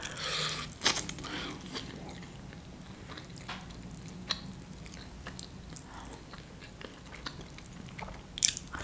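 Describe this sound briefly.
Close-miked chewing and crunching of french fries and pizza.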